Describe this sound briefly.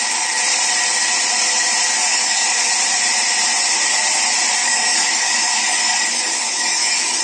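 Large sawmill band saw running steadily while it rips a log into planks: a continuous loud machine noise with a high hiss from the cut.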